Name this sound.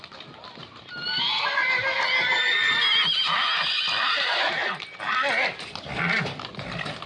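horse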